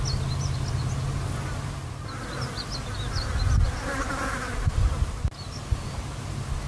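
Low buzz of a flying insect, steady at first and then breaking up after about two seconds, with two dull low thumps near the middle. Faint high chirps of a small bird come in two short runs.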